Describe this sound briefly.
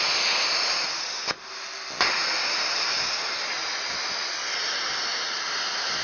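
Cut 50 ST plasma cutter's arc cutting thick steel.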